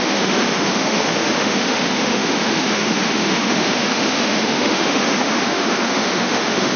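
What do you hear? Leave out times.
Sirki waterfall in monsoon flow: a steady, loud rush of falling water.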